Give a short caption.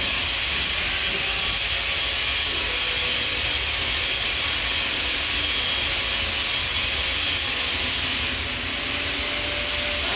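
A steady running motor with an airy hiss.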